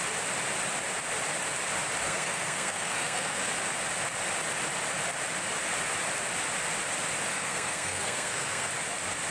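Heavy rain pouring steadily onto a wet paved yard, splashing into standing water.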